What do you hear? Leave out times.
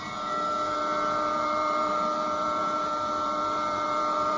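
CNC router spindle motor running steadily at about 18,000 rpm, a steady whine that finishes rising in pitch in the first moment as the spindle reaches speed.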